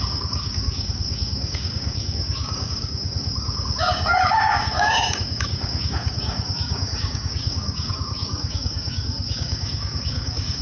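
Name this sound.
rooster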